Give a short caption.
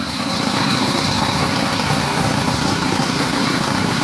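The single-cylinder four-stroke petrol engine of a China Honda WP30 water pump set running steadily, freshly rebuilt after seizing.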